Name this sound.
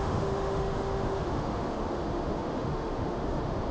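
RC airplane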